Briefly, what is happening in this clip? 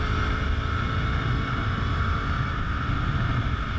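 Motorcycle engine running under way, its note rising and falling with the throttle through the bends, half buried in heavy wind rush and buffeting on the camera microphone.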